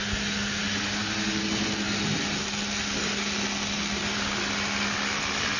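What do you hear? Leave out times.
Electric cattle clippers running steadily with a hum and hiss as a bull's coat is clipped.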